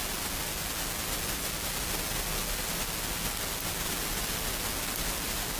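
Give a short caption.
Steady hiss of a recording's noise floor, with a faint low hum and a few small clicks late on.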